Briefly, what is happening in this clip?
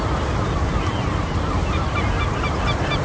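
A flock of geese calling: many short, overlapping honks throughout, over a steady low rumble, as Wadden Sea mudflat ambience.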